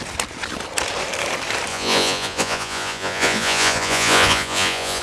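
Rustling and crunching of leaves and cut branches, with scattered sharp clicks and a couple of louder rustles about two and four and a half seconds in.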